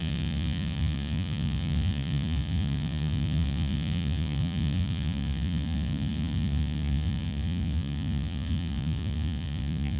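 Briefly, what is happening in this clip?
Cessna 152's four-cylinder Lycoming engine and propeller running steadily, heard from inside the cockpit while the plane comes in on approach to the runway.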